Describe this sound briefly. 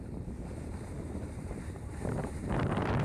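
Wind blasting across a phone's microphone during a fast downhill ski run.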